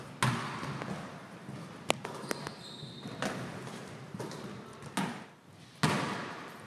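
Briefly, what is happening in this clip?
A basketball bouncing on a wooden gym floor in a large, echoing hall.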